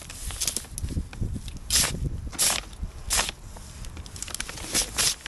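Heavy black polythene damp-proof membrane crinkling and rustling under hands as it is smoothed flat, in a series of short rustles.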